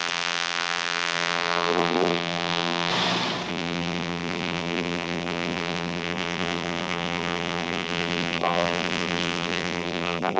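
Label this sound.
griddle sizzle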